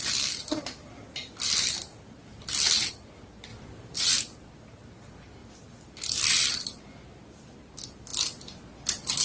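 A ratchet clicking in short strokes, five bursts over several seconds and then a few single clicks, as a loose rocker-arm nut is tightened to take up the valve lash on a V8 with hydraulic lifters.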